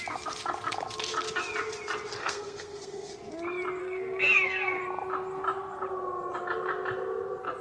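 Several wolves howling together, with overlapping drawn-out howls and short sharp yips early on. One low howl holds steady from about halfway through, while higher howls fall in pitch above it.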